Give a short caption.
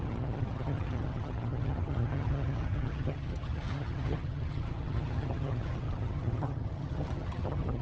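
Boat motor running steadily under a small boat under way, with wind buffeting the microphone and water noise.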